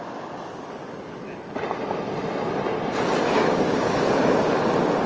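Sea surf breaking on a beach, mixed with wind on the microphone, a steady rush that grows louder about two seconds in and again about three seconds in.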